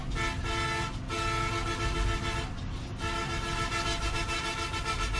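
Bus horn sounding in three blasts, the last and longest held about two and a half seconds, over the steady low rumble of the engine and tyres. It is heard from inside a bus overtaking another bus at highway speed, warning it of the pass.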